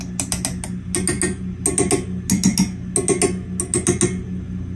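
A rod tapping on the tubes of a running tweed-style tube guitar amp in quick clusters of three or four taps, over the amp's steady low hum. It is a test for microphonic tubes, and the result is actually not bad.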